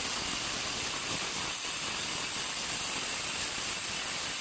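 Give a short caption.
Handheld angle grinder cutting through countertop tile, running steadily with a high whine over a gritty grinding hiss.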